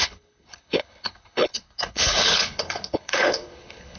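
Cordless ratchet whirring briefly as it backs out the 13 mm bolts of a snowmobile engine's pull-start gear: a short spin right at the start and a longer one about one and a half seconds in. A sharp metallic clank follows about three seconds in, with small clicks of metal parts being handled.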